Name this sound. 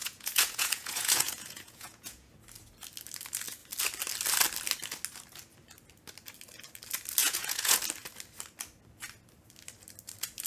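foil wrapper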